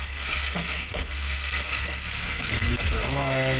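Chopped garlic and onion sizzling in hot vegetable oil in a frying pan, stirred with a utensil that knocks against the pan a few times.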